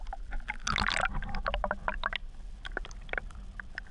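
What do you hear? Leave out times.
Sea water splashing and gurgling around a camera as it goes under the surface.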